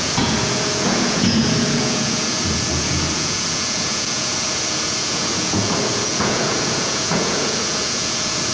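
A double-acting CNC hydraulic die forging hammer striking hot metal, with several heavy blows at irregular spacing over a constant loud hiss and shop noise.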